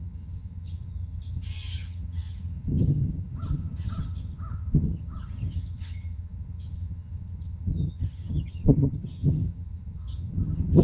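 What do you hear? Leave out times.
Wind buffeting the microphone in gusts, with birds calling over it.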